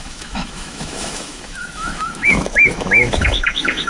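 A bird calling in the second half: a run of short, hooked, high notes that repeat and quicken toward the end. Under it is the soft rustle of someone walking through undergrowth.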